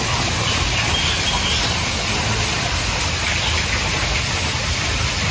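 Steady rush of running water, as from a stream or small waterfall.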